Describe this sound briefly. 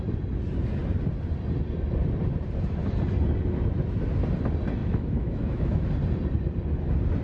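Loaded freight cars (tank cars and covered hoppers) rolling past close by: a steady rumble of steel wheels on rail with a repeating clickety-clack as the wheel trucks pass.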